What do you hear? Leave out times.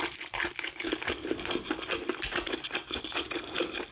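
Close-miked chewing and crunching of grilled fish: dense, irregular crackling mouth sounds.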